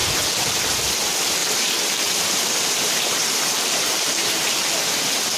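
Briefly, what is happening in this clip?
Heavy rain falling steadily on grass and trees, an even hiss.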